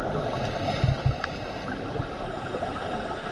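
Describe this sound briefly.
Underwater sound of scuba divers breathing through their regulators.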